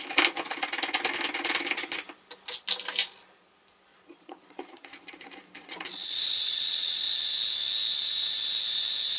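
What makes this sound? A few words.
angle grinder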